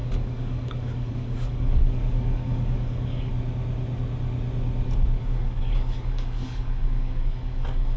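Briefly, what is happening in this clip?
Steady low hum of a running desktop computer's fans and liquid-cooling radiator, with scattered light clicks and taps.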